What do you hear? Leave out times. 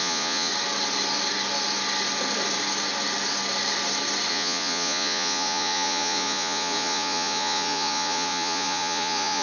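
Paper slitting-rewinding machine for release paper running at a steady speed: a constant mechanical hum with a steady whine through it.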